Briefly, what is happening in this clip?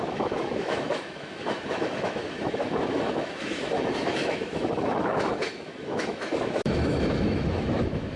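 Passenger train coaches running along the rails, heard from aboard: a steady rush of wheels on track with irregular clickety-clack of rail joints.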